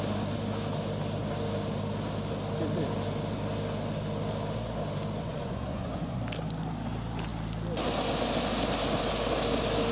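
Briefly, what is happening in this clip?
Canal weed-clearing boat with its engine running steadily and its paddle wheel churning the water.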